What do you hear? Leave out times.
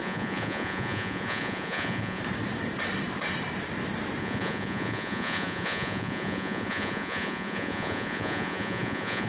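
Passenger coaches of an express train rolling past, their wheels clacking over rail joints, often in quick pairs, over a steady rumble. Brief high wheel squeals come and go.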